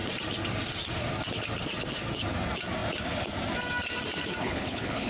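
Steel ladle scraping and clanking against a large wok as shredded cabbage and manchurian are stirred, over steady street traffic noise. A short car horn sounds about three and a half seconds in.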